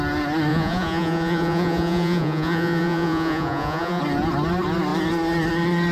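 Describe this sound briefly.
Small two-stroke racing moped engine running hard, its pitch rising and falling as the throttle is worked through the turns and bumps of a dirt track.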